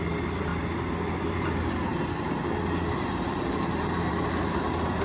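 Kubota DC-105X combine harvester's diesel engine and machinery running steadily at working speed while it harvests rice, a continuous low drone.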